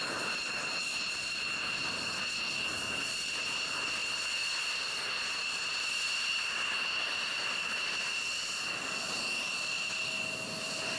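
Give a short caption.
F-16 jet engines running on the ground: a loud, steady rushing roar under a high whine.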